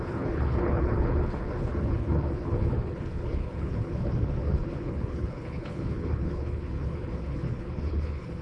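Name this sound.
thunder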